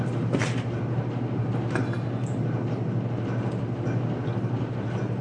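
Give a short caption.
Steady low hum of shop machinery.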